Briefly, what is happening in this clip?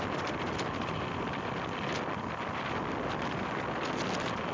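Strong wind buffeting the microphone of a camera on a moving motor scooter: a loud, steady rush with many quick gusty flutters.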